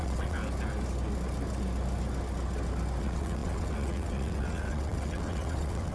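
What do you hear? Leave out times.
Cessna 172's engine and propeller idling steadily, heard from inside the cabin as an even low drone, with a few brief snatches of radio speech over it.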